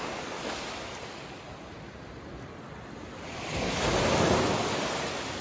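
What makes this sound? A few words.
ocean waves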